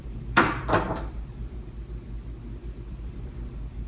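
Two light knocks of plastic and cardboard game pieces being handled on a tabletop, about half a second and a second in, then quiet room tone with a faint low hum.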